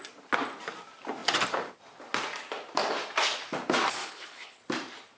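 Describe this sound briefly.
A scuffle.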